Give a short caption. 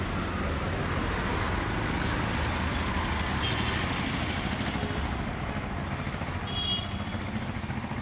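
City street traffic: a steady rumble of engines, with vehicle horns honking repeatedly in short toots throughout.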